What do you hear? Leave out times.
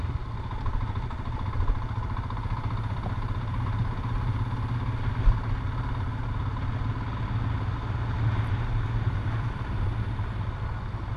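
Motorcycle engine running steadily at low speed over a rough, broken road surface, with a few sharp knocks as the bike hits bumps.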